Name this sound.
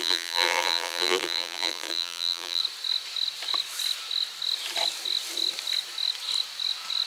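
insect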